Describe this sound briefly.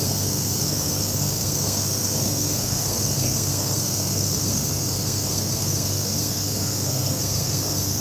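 Steady high-pitched drone of a summer insect chorus, with a low steady hum underneath.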